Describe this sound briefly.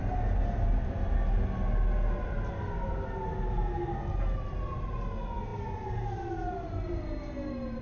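JR East 209 series 500 subseries train's Mitsubishi GTO-VVVF inverter whining in several tones that fall steadily in pitch as the train slows under braking, over a steady low rumble of the running gear, heard inside a motor car.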